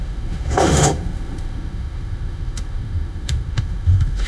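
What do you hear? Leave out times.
Handling noise from a router circuit board and its small parts being moved and fitted by hand on a workbench: scattered light clicks and taps.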